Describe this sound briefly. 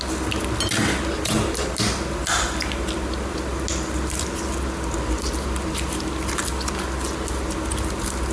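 Clear slime being squished, stretched and folded by hand.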